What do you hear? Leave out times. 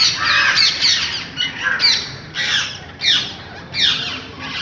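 A flock of parrots calling from the trees: many short calls overlapping, most sliding quickly downward in pitch, one after another with no break.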